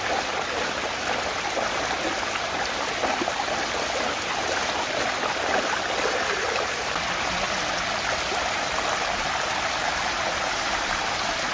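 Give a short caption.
Steady rushing of water swirling down a whirlpool vortex.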